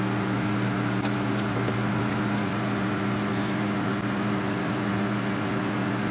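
Small electric motor of a tumbler cup turner humming steadily, with a few light ticks from a spoon and glitter cup between about a half and three and a half seconds in.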